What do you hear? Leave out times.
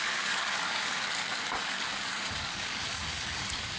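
Eggplant, pork strips and green peppers sizzling in a frying pan while a spatula stirs them, with a couple of sharp knocks of the spatula on the pan.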